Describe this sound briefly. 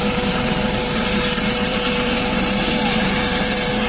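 Eurocopter AS365 Dauphin twin-turbine helicopter running on the ground with its rotor turning. A steady turbine whine with a high whistle over a constant rotor hum, not rising or falling.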